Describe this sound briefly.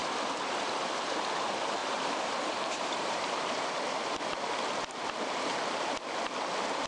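Steady, loud rush of shallow river water flowing close to the microphone.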